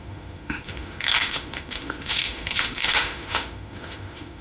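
Paper liner being peeled off a Reese's peanut butter cup, crinkling and tearing in several short bursts.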